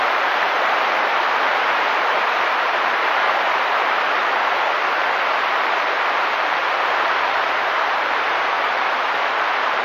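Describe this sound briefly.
Steady rush of a fast-flowing creek's white-water rapids, an even wash of water noise with no breaks.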